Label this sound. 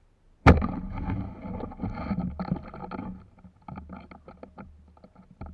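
water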